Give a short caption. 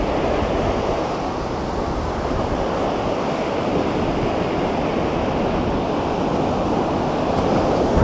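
Ocean surf breaking and washing up a sandy beach, a steady rushing wash that swells and eases slowly.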